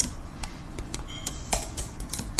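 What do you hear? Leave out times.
Keystrokes on a computer keyboard.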